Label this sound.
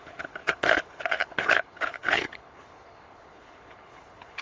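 scraping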